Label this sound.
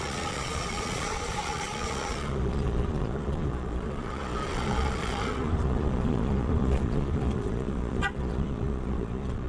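car horn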